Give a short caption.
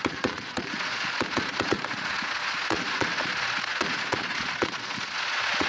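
Aerial fireworks display: steady crackling from many shells and rising comets at once, cut by frequent sharp pops.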